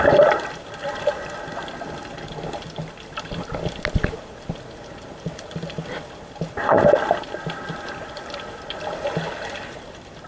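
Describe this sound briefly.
Muffled underwater water sounds picked up through an action camera's waterproof housing.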